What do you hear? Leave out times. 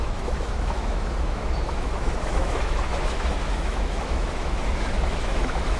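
Steady wind and water noise with a constant low rumble.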